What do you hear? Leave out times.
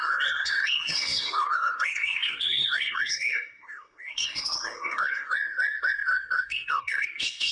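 White-rumped shama singing vigorously: a long, varied run of rapid whistled phrases, sliding notes and trills.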